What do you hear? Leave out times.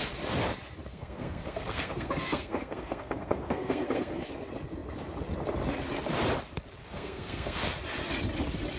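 Railroad cars rolling directly overhead, heard from between the rails.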